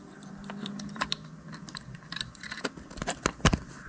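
Small clicks and light taps as an adapter loaded with AA batteries is slipped into the metal tube of a battery-powered illuminator. There is a quick run of sharper clicks about three seconds in.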